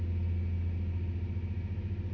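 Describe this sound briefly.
Stadler GTW-D diesel-electric railcar's diesel engines running steadily under power, heard from a seat beside the engine compartment as a loud, even low hum with steady overtones.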